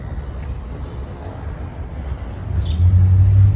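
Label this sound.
road traffic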